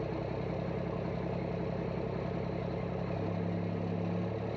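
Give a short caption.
Truck engine running.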